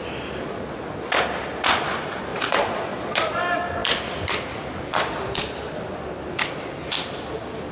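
About ten sharp, loud slaps, several in quick pairs: a sumo wrestler's hands smacking his own bare body as he psyches himself up between crouches. Partway through, a short voice call is heard.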